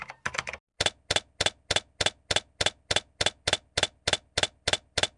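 Computer keyboard keystrokes: a quick flurry of clicks at first, then single keystrokes at a steady pace of about three a second.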